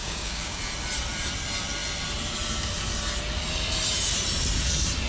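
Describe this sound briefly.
A vehicle passing close by in the street.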